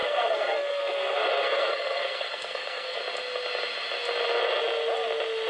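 ARISSat-1 satellite's FM downlink heard through a 2 m ham radio receiver: a hissy, fading signal with a steady tone that sinks slowly in pitch, the Doppler shift of the passing satellite. The signal dips weaker midway.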